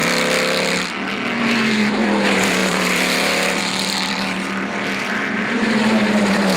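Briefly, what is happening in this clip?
Formula Le Mans prototypes' V8 racing engines at race speed, several cars going by one after another, the pitch dropping as each passes.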